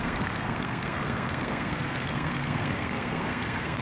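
Steady rush of wind and heavy rain on a BMW S1000RR ridden at speed, with the inline-four engine's steady drone underneath and scattered sharp ticks of raindrops striking the helmet visor and camera.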